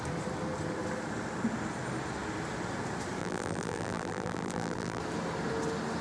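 Steady road traffic noise: car engines and tyres on a nearby street, with a few faint held engine tones.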